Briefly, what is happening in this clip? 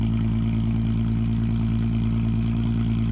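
Infiniti G37 sedan's 3.7-litre V6 idling steadily through a loud custom exhaust, warming up after a cold start.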